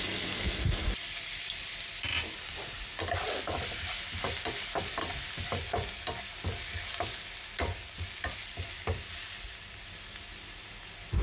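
Minced garlic sizzling in hot oil in a nonstick frying pan, tipped in at the start, then stirred with a wooden spatula that scrapes and taps against the pan many times.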